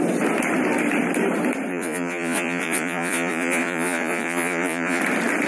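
Audience applauding in an ice rink arena: a steady patter of many hands clapping.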